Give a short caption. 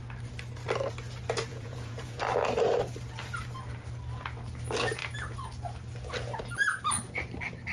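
Month-old Golden Retriever puppies whimpering and whining.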